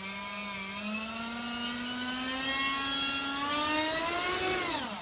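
Brushless RC ducted-fan motor spinning an Audi A4 turbocharger's inlet (compressor) wheel inside a 3D-printed housing. It gives a high whine with many overtones that climbs steadily in pitch as the throttle is eased up, then drops away quickly near the end as it is throttled back.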